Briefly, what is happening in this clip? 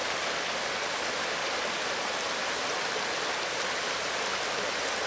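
Shallow mountain stream rushing steadily over stones.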